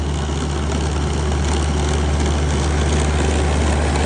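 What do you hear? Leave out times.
John Deere 1025R compact tractor's three-cylinder diesel engine running steadily while its front-mounted snowblower throws snow.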